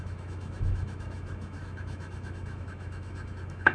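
Colored pencil scratching on paper, drawing strokes of dog fur. A single sharp click near the end.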